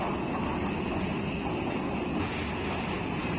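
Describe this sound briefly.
Roller log debarker running loaded with logs: toothed rotors in the trough turn and tumble the logs to strip their bark. A steady, loud mechanical noise that does not let up.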